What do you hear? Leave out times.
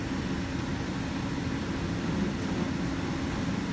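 Automatic car wash heard from inside the vehicle's cabin: a steady low rumble.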